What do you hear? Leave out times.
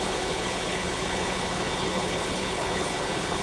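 Main spindle of a Hyundai-Kia SKT-21LMS CNC turning center running empty at 2500 RPM, a steady even whir with a faint constant hum.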